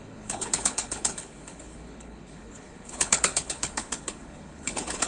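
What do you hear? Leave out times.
Young domestic pigeons' wings flapping in three short bursts of quick, even beats as the birds land and flutter on a rooftop ledge.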